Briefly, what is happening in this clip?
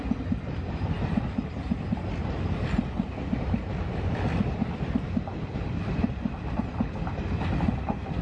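Train running past, wheels clacking over the rail joints.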